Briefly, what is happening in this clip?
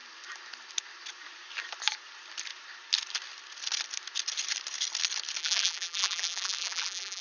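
Hands crinkling and tearing wrapping, with many small clicks and taps.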